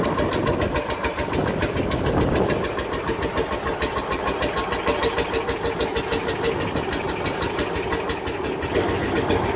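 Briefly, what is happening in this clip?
1938 Lanz Bulldog tractor's single-cylinder hot-bulb two-stroke engine running with a rapid, even beat as the tractor drives along.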